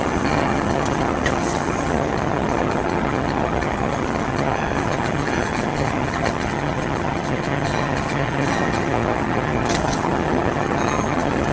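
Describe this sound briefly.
Steady tyre and engine rumble of a car driving through a road tunnel, heard from inside the cabin.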